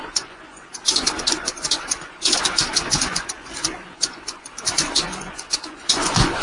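Typing on a computer keyboard: irregular runs of quick key clicks, with one louder keystroke near the end.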